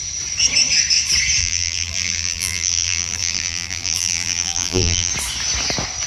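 Steady high-pitched insect chirring, with quicker flickering chirps beneath it; a single low thump about five seconds in.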